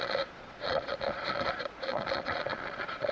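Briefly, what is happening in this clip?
Hooked bass splashing and thrashing as it is hauled out of the water on the line and swung over a paddleboard.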